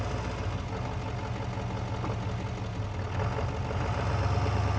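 Pickup truck engine running while driving, a steady low hum that grows slightly louder about three seconds in.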